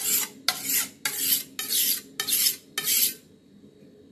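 Kitchen knife blade being sharpened on a whetstone: six quick scraping strokes of steel across the stone, about two a second, which stop about three and a half seconds in.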